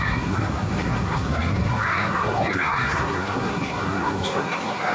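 Waterfowl calling, goose honks among them, mixed with distant visitors' and children's voices; a burst of overlapping calls about one and a half to two and a half seconds in is the loudest part.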